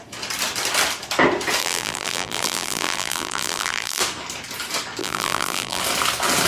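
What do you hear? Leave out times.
Small metal tin being handled and opened: sharp clinks and taps of the tin and its lid.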